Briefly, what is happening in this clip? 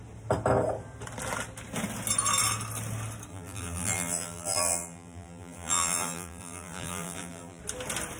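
Dry fusilli pasta being poured and shaken into a glass bowl.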